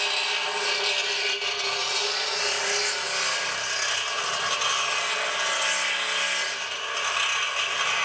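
Power drill boring out a bolt hole in the steel mounting foot of a vertical air compressor tank, the bit grinding and rasping against the metal without a break. The hole is being widened to fit the larger anchor studs.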